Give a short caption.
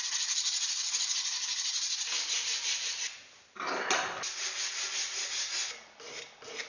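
Wooden ash knife handle being shaped.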